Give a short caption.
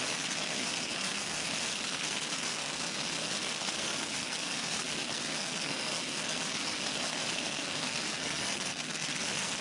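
Steady rush of wind over a handlebar-mounted camera's microphone while cycling at speed.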